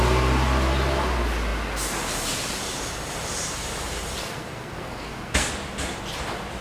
Ln., Wuhua St., Sanchong Dist., New Taipei City - In the alley
In the alley
Rode NT4+Zoom H4n
New Taipei City, Taiwan, 15 March